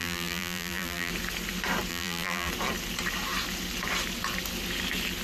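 Beef patties and tomato sauce sizzling in a frying pan, steady throughout, while a metal spoon scrapes the sauce around. The spoon taps sharply against the pan a few times.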